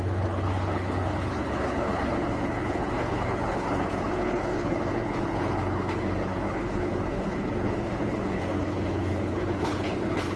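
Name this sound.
diesel train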